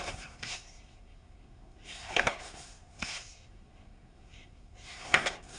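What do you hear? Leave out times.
Paper pages of a paperback book being turned one after another, rustling and flapping as hands leaf through it, with short pauses between turns.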